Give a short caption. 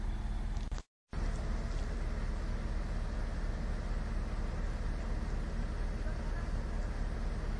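A steady engine drone from heavy machinery running, with a deep rumble underneath and a few faint clicks.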